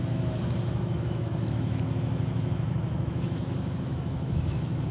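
Sany SY500H crawler excavator's diesel engine running steadily at an even, constant pitch while its boom and bucket are worked.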